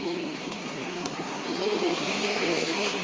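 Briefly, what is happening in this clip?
Steady road-traffic noise from a beachfront street, with faint distant voices now and then.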